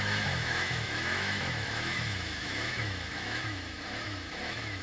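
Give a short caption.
Snorkeled ATV engine running under throttle, its pitch rising and falling as the rider works the throttle through muddy water and across mud.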